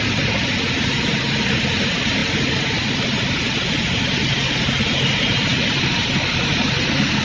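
Forklift engine running steadily with a low hum as the forklift backs away carrying a loaded one-tonne bulk bag.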